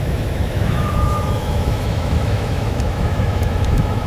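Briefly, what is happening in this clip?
Distant, steady rumble of an EMD GP-series ("Geep") diesel road-switcher locomotive moving slowly.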